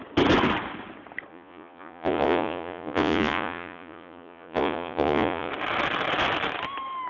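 Aerial fireworks bursting, heard through a cell phone's microphone: about six sharp bangs at uneven gaps, each followed by a crackle that fades away.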